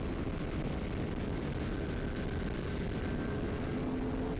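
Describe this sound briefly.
Yamaha R1's crossplane inline-four engine pulling hard at high speed, heard on board under heavy wind rush on the microphone. The engine note climbs steadily.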